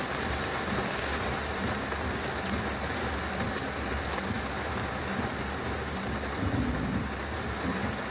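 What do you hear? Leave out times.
Heavy rain pelting a moving car, with a steady low rumble underneath.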